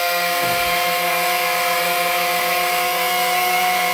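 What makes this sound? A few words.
electric motor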